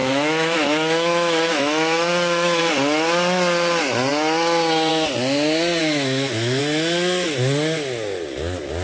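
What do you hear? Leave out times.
Chainsaw running hard, as in cutting wood.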